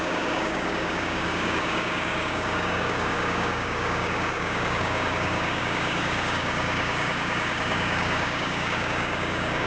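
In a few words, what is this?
tractor engine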